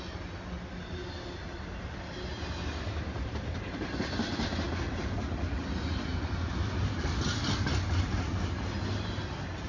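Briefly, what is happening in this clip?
Double-stack intermodal freight train rolling past close by: a steady rumble of steel wheels on rail, swelling and easing as the cars go by.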